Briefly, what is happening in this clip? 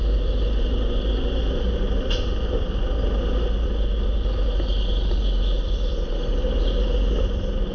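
Go-kart driving at speed, heard from onboard: continuous engine and rolling noise over a heavy low rumble.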